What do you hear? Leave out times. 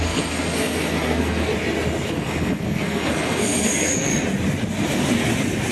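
Class 743 diesel locomotive 743.010 and its train passing close by, with loud rolling noise and high-pitched wheel squeal on the curved track.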